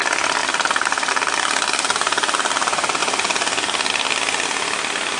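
Inboard engine of a wooden fishing boat running steadily under way, with a rapid, even chugging beat that eases slightly toward the end.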